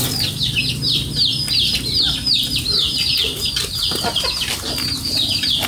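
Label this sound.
chicks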